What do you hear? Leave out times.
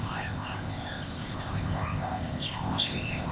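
Small birds chirping and calling in short, scattered notes.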